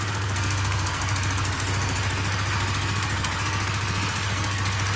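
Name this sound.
motorcycle engine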